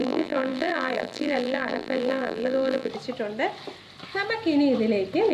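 Mutton pieces sizzling and frying in oil in a wok, a wooden spatula stirring and scraping them, with a person's voice talking over it.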